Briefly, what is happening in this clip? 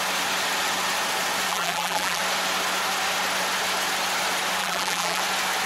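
ARN460 crawler combine harvester running steadily as it cuts and threshes standing rice: a loud, constant machine drone with a steady low hum.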